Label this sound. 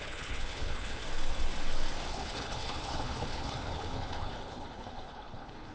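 engine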